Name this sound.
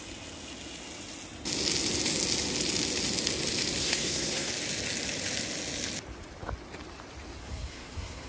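frying steak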